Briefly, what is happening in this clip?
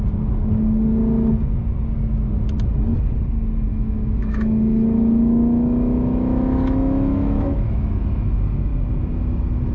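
A BMW's engine heard from inside the cabin while driving.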